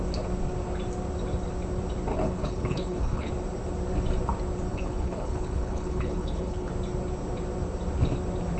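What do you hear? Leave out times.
Thin stream of tap water from a kitchen faucet trickling into a stainless steel sink.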